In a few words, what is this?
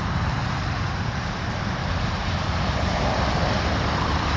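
diesel truck engine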